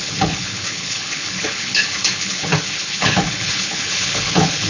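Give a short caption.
Vegetables sizzling as they stir-fry in oil in a frying pan, with irregular clacks and scrapes of a wooden spatula against the pan as they are stirred.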